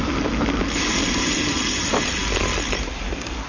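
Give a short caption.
Wind rushing over a bike-mounted action camera's microphone, with road noise from bicycles riding at about 25 mph.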